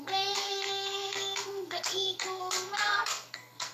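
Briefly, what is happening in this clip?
A young girl singing in drawn-out held notes, with frequent light clicks of plastic toy pieces being handled on a wooden table and a steady low hum underneath.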